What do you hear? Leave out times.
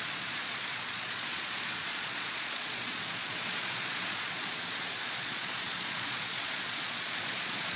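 Steady, unbroken rush of water pouring out of a power station's outflow sluice into the sea, churning white water close by.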